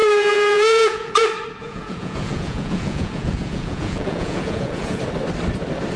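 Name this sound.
steam whistle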